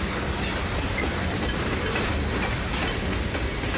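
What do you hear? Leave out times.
Freight cars rolling steadily past close by: a continuous rumble of wheels with clicking over the rail joints.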